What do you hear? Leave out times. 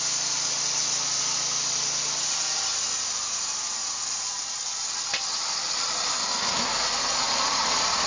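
Gasoline engine of a portable band sawmill running steadily under load while the band blade cuts through a log, with a hiss over the engine note.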